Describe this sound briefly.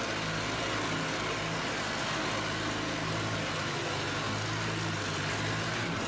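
Vintage farm tractor's engine running steadily under heavy load as it pulls a weight-transfer sled along a dirt track, holding a nearly even pitch.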